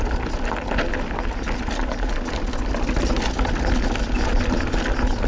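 Mountain bike, a Canyon Spectral AL, riding down a loose, rocky singletrack: tyres crunching over gravel and stones under a steady low rumble, with frequent clicks and knocks of the bike rattling over the rough ground.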